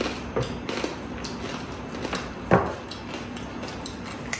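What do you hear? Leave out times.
Eating sounds: crispy fried food bitten and chewed.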